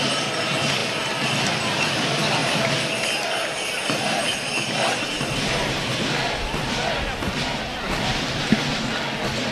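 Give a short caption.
Steady murmur of a large crowd of spectators.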